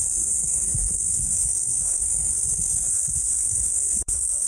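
Insects chirring in a steady high-pitched drone, with a low uneven rumble underneath. The sound breaks off for an instant about four seconds in.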